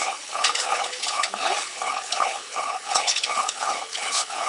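Eggs being washed by hand in a steel bowl of water: rhythmic swishing at about three strokes a second, with the shells clicking against each other and the bowl.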